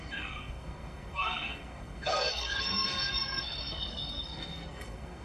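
A bell-like chime rings once about two seconds in and fades away over about two seconds: an interval-timer signal marking the start of a work round.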